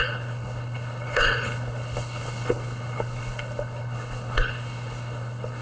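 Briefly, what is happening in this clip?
Kitchen knife peeling a fresh ginger root on a wooden cutting board: irregular sharp taps as the blade shaves off the skin and meets the board, about seven in all, over a steady low hum.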